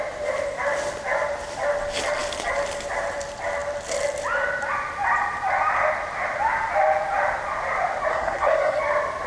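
Pack of hunting hounds baying and barking in repeated, overlapping calls as they run a deer's trail. More dogs' voices join and overlap about halfway through.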